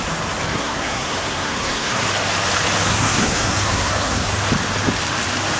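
Cars driving past on a wet, slushy street, tyres hissing steadily, with a low engine hum in the middle and two light knocks about four and a half seconds in.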